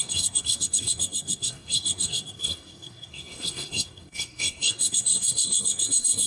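Female ultramarine grosbeak (azulão) giving a fast run of short, harsh, high-pitched chattering calls. The calls thin out briefly in the middle and come back denser and louder about five seconds in.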